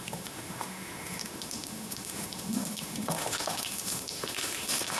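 Chopsticks mixing noodles through thick black bean sauce in a bowl: wet squelching and sticky smacking with small clicks, getting busier and louder as the mixing goes on.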